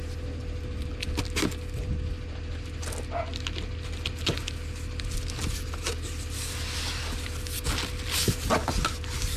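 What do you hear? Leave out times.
A cardboard shipping box is opened by hand: its taped flaps are worked loose and pulled back with scraping and rustling, and a few sharp knocks sound along the way. A steady low hum runs underneath.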